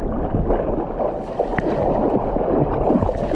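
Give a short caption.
Water splashing and rushing around a paddling surfboard, close to the board-mounted camera's microphone, with wind noise.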